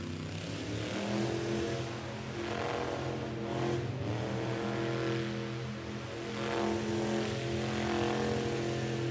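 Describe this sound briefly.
Hot rod engine held at high revs during a burnout, its rear tyres spinning on the concrete floor.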